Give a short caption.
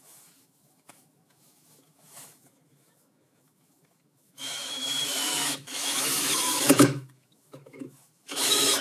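Workshop assembly sounds.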